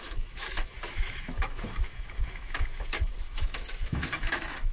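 Irregular clicks and soft knocks from fly line and reel being handled while playing a fish, over a low rumble of wind on the microphone.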